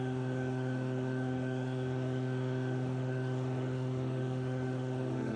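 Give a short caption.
Echo two-stroke gas backpack leaf blowers blowing leaves at full throttle, a loud, steady drone.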